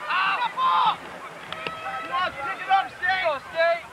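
A flock of geese honking: many short, arched calls overlapping one another, with one sharp click a little under two seconds in.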